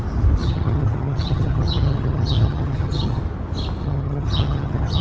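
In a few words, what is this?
footsteps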